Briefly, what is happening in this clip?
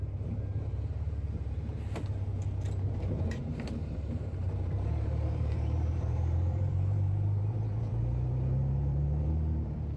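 Cummins 6.7-litre diesel in an Optare Solo minibus, running loud because the pipe from the turbo to the back box has fallen off. Its pitch climbs and drops back several times as the bus pulls away and accelerates.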